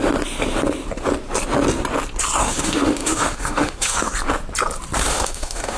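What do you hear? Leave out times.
Close-miked biting and chewing of a crystal-crusted pink and purple layered sponge cake, a dense run of crisp crunches and crackles.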